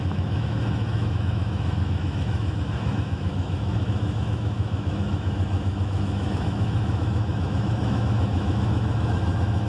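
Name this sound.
freight train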